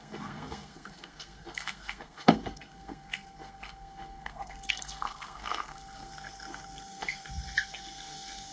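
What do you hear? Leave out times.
Close-miked wet chewing and mouth clicks of a person eating barbecue duck.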